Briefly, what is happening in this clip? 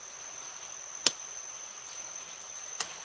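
Steady high-pitched insect chirring.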